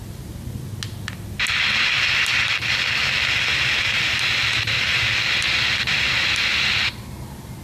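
HanRongDa HRD-737 handheld receiver's speaker hissing with static for about five seconds while it tunes through the airband, with no signal received; the hiss cuts off suddenly. A few sharp clicks come before and during it.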